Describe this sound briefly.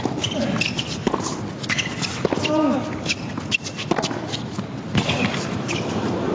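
Tennis on a hard court: sharp racket strikes and ball bounces through a rally.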